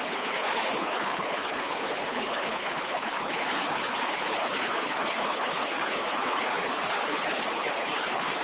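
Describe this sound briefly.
Mountain river rushing steadily, a constant even sound of flowing water.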